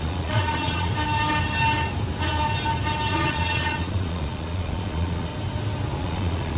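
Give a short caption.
Woodmaster 8-axis, 32-tool multi-spindle CNC router machining wooden table and chair legs: a steady low machine hum under a high whine from the cutters.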